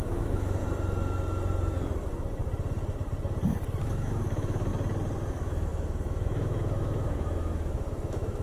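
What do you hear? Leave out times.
Motorcycle engine running as the bike rides down a winding hill road, with steady road and wind noise.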